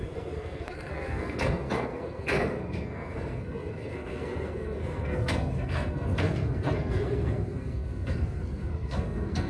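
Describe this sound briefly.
Freight cars rolling past at a grade crossing: a steady low rumble with irregular sharp clacks as the wheels cross rail joints.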